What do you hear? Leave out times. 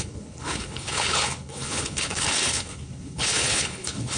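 Crinkling and rustling of a plastic garment packet and cloth being handled, coming and going in irregular bouts as garments are folded away and the next one is unwrapped.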